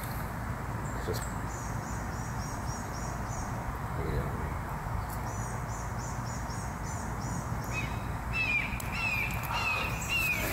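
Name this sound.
bird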